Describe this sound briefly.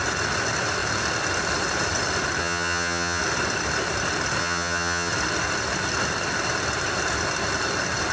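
Warehouse roller and belt conveyor line running: a steady mechanical din of turning rollers and drive motors, with several steady high-pitched whines over it.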